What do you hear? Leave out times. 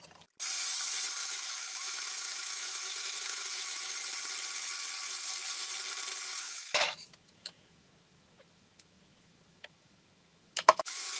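Electric mixer with a wire whisk attachment whipping dalgona coffee into foam in a glass: two steady motor runs.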